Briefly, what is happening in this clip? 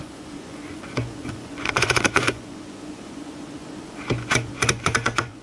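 Sharp clicks in quick runs over a faint steady hum.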